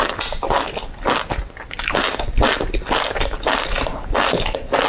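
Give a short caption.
Close-miked eating.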